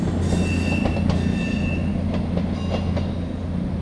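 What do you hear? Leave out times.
Virgin Trains Class 221 Super Voyager diesel multiple unit running along the platform: a steady low diesel drone.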